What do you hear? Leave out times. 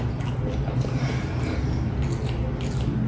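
A person chewing a mouthful of sushi roll.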